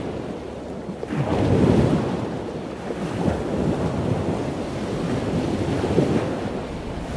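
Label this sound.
ocean waves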